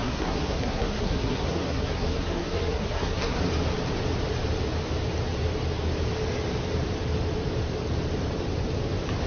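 Steady storm ambience: a low rumble under an even hiss of rain, with no clear breaks.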